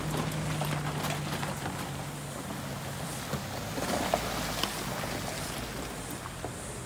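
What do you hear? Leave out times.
A motor running steadily under a constant rushing noise.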